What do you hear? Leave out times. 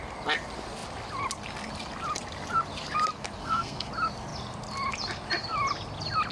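Mallard ducklings peeping.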